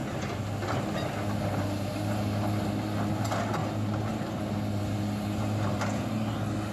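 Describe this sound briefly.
Kobelco SK200 hydraulic excavator's diesel engine running steadily under working load as the machine digs river mud.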